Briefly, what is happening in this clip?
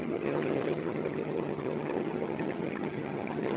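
Steady rushing noise of moving water, even throughout with no distinct splashes or knocks.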